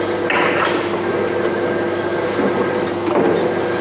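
A few sharp clicks and knocks of parts being handled and fitted at the open front end of a car, over a steady machine hum. The loudest click comes about half a second in, and another a little after three seconds.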